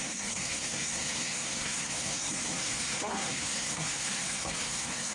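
Tomato sauce with salmon and zucchini simmering in a frying pan, a steady sizzle. A few light clicks sound in the second half.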